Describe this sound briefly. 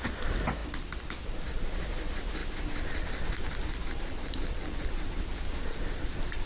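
Chunky glitter shaken from a shaker bottle, rattling and pattering in a dense run of tiny ticks onto paper and a Mod Podge-coated stainless steel tumbler, with a few louder clicks.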